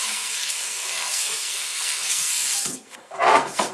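Water running steadily for about three seconds with a hissing rush, then cut off, followed by two short, louder rushes of water.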